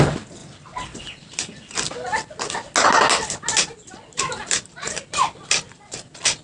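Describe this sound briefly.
A spoon stirring chili paste and water in a small bowl.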